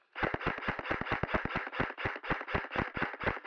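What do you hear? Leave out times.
Airsoft rifle firing on full auto in three bursts of rapid, evenly spaced shots.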